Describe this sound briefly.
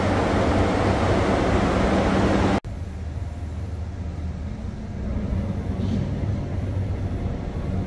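Steady drone of a paint booth's ventilation fans running, a low hum under a broad rush of moving air.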